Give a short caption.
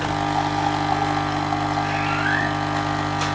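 Krups Dolce Gusto capsule coffee machine's pump humming steadily as it dispenses coffee into a glass.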